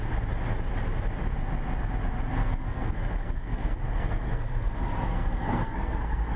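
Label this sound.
race car engine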